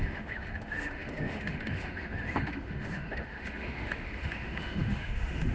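Birds calling in a continuous high, warbling chatter over a steady low rumble.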